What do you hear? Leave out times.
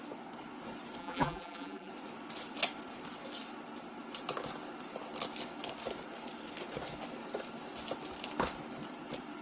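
Irregular light clicks and rattles, as of the metal spikes and chains of ice cleats being handled, over a steady low hum.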